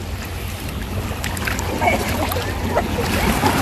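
Small sea waves washing over the rocks of a breakwater, with a steady rumble of wind on the microphone.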